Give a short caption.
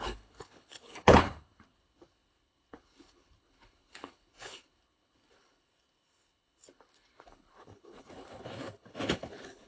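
Cardboard hat box being opened and handled.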